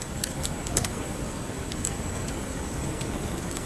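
Acer C7 Chromebook keyboard being typed on: scattered keystroke clicks, several in the first second, one at about two seconds and a few more near the end, as a password is entered at a terminal prompt.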